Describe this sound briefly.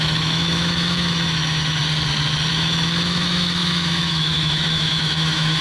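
Electric motors and propellers of a HobbyKing Dead Cat FPV quadcopter whining in flight, heard through its onboard camera. The pitch steps up and down as the throttle changes.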